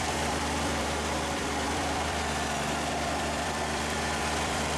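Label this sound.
tractor engine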